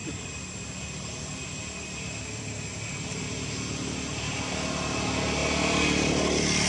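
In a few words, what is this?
vehicle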